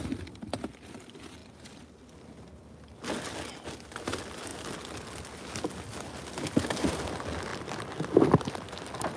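Black plastic trash bag crinkling and rustling as gloved hands open it and dig through it, quieter for a couple of seconds, then busy again from about three seconds in.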